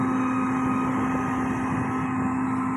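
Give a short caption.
Heavy diesel road-construction machine running steadily, with a constant strong engine hum and no change in speed.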